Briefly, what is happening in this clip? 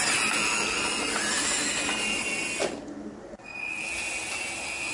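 Small electric motors of an RC model CAT skid steer whining at a steady high pitch, with gear noise underneath, starting and stopping several times as the machine drives and works its pallet forks. A few sharp clicks come between the runs.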